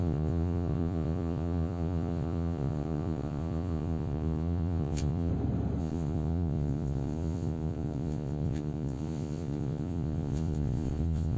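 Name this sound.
car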